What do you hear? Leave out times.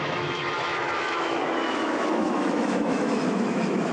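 Boeing 757-300 twin jet engines running at high power as the airliner rolls down the runway on its departure, a loud steady jet roar. A whine in it falls in pitch as the aircraft passes.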